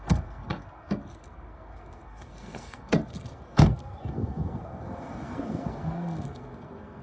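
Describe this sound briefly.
Car doors of a 2001 Holden VX Commodore SS being handled.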